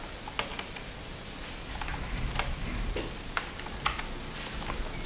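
A few faint, irregularly spaced clicks and taps over quiet room tone.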